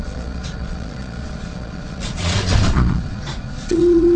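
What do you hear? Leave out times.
Citadis 302 tram standing at a stop.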